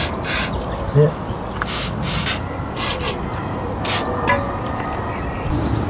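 Aerosol can of lubricant spray hissing in a series of short bursts, some in quick pairs, as penetrating lubricant is sprayed onto suspension bolts before they are undone.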